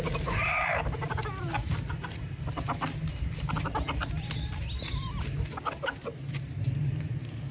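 Domestic chickens clucking as they peck at food scraps, with short calls throughout and one louder call about half a second in; a steady low rumble runs underneath.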